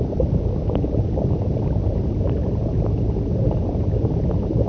Soundscapes > Nature
Small Creek Runs over Sand Bank
A gentle geophone recording of a small creek running over a tiny shore of small pebbles. Recorded using LOM Geophone Zoom F3 recorder